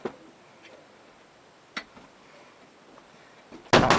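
A few isolated light clicks and taps in a quiet, small studio room. Right at the end comes a loud drum-kit hit that rings on.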